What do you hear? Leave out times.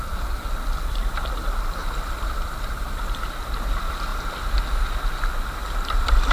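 Shallow river water rushing over a gravel bed with paddle splashes, recorded from a kayak on a small action camera, with wind rumbling on the microphone.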